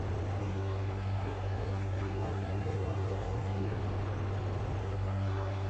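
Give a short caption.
Motorcycle riding at a steady speed: a constant low engine drone under an even rushing noise of wind and road.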